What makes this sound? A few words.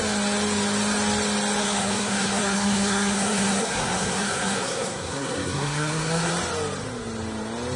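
car engine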